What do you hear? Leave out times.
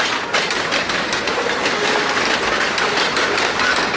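Freight train cars rolling steadily past: the wheels of container cars, boxcars and covered hoppers clicking rapidly and continuously over the rail joints.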